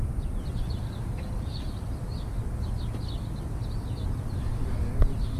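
Small birds chirping over and over in the background, over a steady low rumble on the microphone. There is a sharp click about five seconds in.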